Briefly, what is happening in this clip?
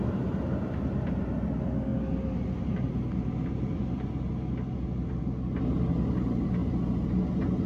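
JCB 3DX backhoe loader's diesel engine running steadily under load as the machine pushes and levels soil.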